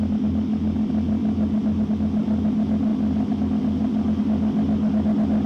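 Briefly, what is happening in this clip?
Blimp's propeller engines running up to takeoff power, heard inside the gondola.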